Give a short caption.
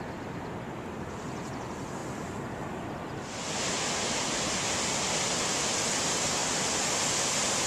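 Ocean surf breaking on a beach, a steady rushing noise.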